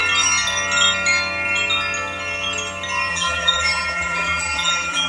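Hand-held koshi chime being swirled: the clapper inside the bamboo cylinder strikes its tuned metal rods in a continual shimmer of overlapping ringing tones. A low steady tone sounds underneath.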